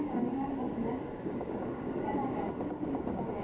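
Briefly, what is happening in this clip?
JR 701 series electric train heard from inside the passenger car while running: steady wheel-on-rail noise with a rhythmic clatter over the rail joints.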